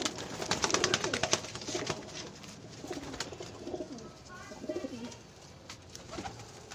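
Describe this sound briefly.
Domestic pigeons cooing in a loft, a wavering low warble that runs on and off.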